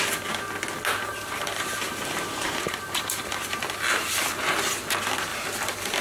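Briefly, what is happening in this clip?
Thin clear plastic clamshell container crinkling and crackling as gloved hands grip, lift and tilt it, with irregular sharp cracks of the plastic, three of them louder than the rest.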